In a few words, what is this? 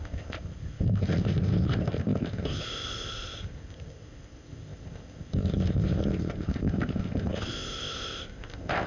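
scuba regulator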